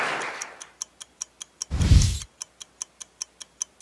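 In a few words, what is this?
applause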